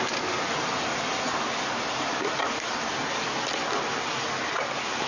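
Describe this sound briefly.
Metal terminal-box cover on a refrigeration compressor being lifted off and handled: a scattered string of about eight sharp clicks and knocks.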